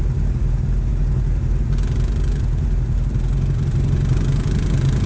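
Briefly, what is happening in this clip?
ATV engines: a steady, close engine drone under repeated bursts of revving from a quad stuck in a deep mud hole, its rider gunning it to spin the tyres and power it free.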